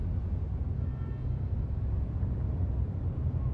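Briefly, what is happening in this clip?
Steady low rumble of city traffic ambience.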